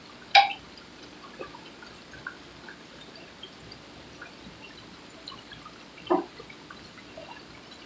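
Onion bhajis deep-frying in hot oil: faint, sparse crackles and small pops, with two sharper pops, one about half a second in and another near the end.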